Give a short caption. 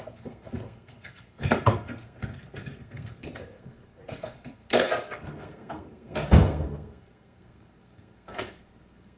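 Tools and small metal parts clattering, knocking and scraping as they are handled and rummaged through, in irregular bursts with a few sharper knocks.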